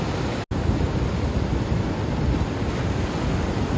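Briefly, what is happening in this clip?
Ocean surf breaking and washing over rocky shore ledges in a steady rush, with wind buffeting the microphone.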